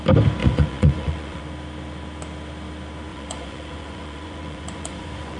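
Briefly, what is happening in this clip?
Computer mouse clicking a few times, sharp and light.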